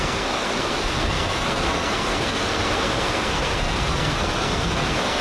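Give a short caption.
Ocean surf breaking on a beach: a steady rush of waves and whitewater.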